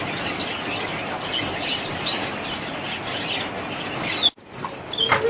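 Many caged birds chirping and twittering, a dense mix of short high calls. The sound drops out briefly about two-thirds of the way through, and a pitched call that falls in pitch follows near the end.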